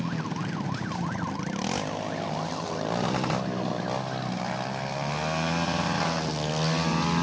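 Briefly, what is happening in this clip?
Several small motorcycle engines revved up and down again and again, their pitch rising and falling in overlapping sweeps, the deliberate noise-making of riders welcoming the New Year.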